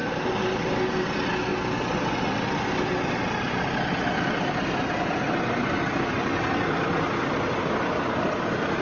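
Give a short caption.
A train of locomotives and rolling stock passing: a diesel locomotive's engine running as it draws by, over a steady rumble of wheels on the track.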